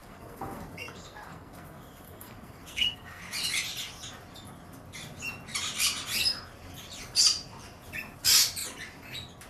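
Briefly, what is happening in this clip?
A pair of green-cheeked conures, one a red-factor pineapple, giving scattered short, high squeaks and chirps with soft rustles.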